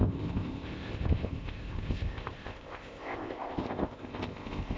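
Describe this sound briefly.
Wind rushing over a GoPro's microphone on a mountain bike riding downhill on dirt single track, with the tyres running over dirt and frequent knocks and clatter from the bike over bumps.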